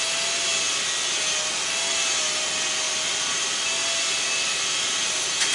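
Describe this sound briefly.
A small motor running steadily.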